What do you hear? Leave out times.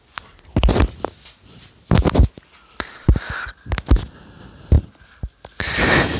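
A series of sharp knocks and clicks at irregular times, with two longer bursts of rustling.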